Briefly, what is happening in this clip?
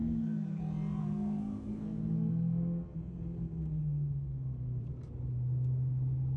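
Honda Civic's four-cylinder engine heard from inside the cabin while lapping a race track.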